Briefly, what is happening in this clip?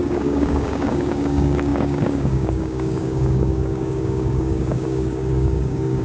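Motorboat engine running under way, its pitch shifting up and down a few times as the speed changes, with wind buffeting the microphone.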